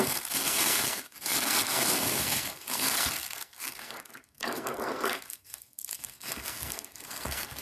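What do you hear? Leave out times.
White tissue paper crinkling and rustling in irregular bursts as it is handled and folded over beaded jewellery in a box.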